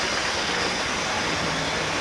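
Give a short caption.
A small electric model train running around its track layout: a steady, even whirring hiss with no breaks.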